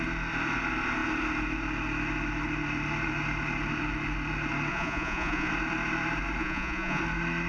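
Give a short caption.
Yamaha FZ6 inline-four engine heard on board.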